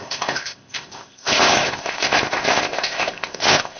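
Crinkling and rustling of a plastic snack-chip bag being handled, a few faint crackles at first, then steady crackling from about one and a half seconds in with one sharp loud crinkle near the end.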